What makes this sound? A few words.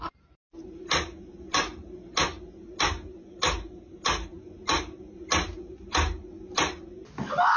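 metronome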